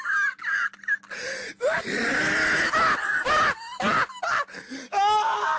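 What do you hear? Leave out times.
A person laughing hard in loud, wheezing, shrieking bursts, ending in a few short squeals.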